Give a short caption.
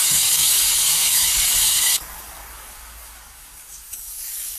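Car-interior detailing sounds.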